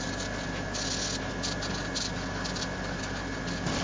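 Jumbo felt-tip marker rubbing on paper in short colouring strokes, a soft scratchy hiss that comes and goes, with a few small ticks, over a faint steady hum.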